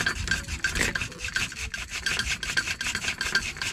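Waterproof sandpaper rubbed in quick back-and-forth strokes against the hard plastic body of a Gan Craft Jointed Claw Shaku-One swimbait, a steady rasping scrape as the body is sanded down. The strokes stop abruptly at the end.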